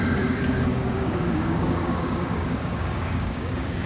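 Car driving past on a street, with engine and tyre noise that slowly fades.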